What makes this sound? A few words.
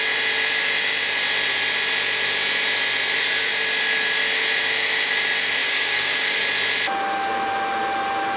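belt grinder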